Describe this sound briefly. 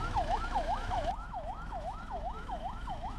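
Siren of an EMS rescue pickup ambulance sounding a fast yelp.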